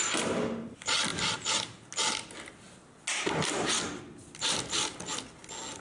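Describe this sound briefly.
Knocks and clicks from handling and fitting a pickup's tail-light housing and bulb wiring.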